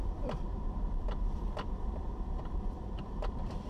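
A car driving slowly over a rutted dirt road, heard from inside the cabin: a steady low rumble with scattered sharp clicks and knocks.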